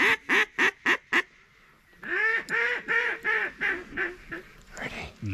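Mallard hen quacking in two runs of about nine quacks each, roughly four a second, each run starting loud and fading away: the hen's descending decrescendo (hail) call.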